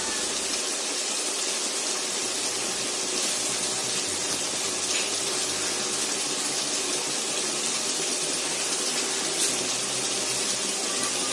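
Chicken curry cooking in an aluminium kadai on a gas stove, a steady sizzle and bubble of the thick masala.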